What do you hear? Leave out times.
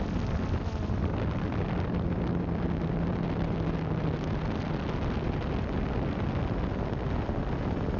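DJI Phantom 2 quadcopter's motors and propellers, heard from its on-board camera as a steady loud whirring with a low hum.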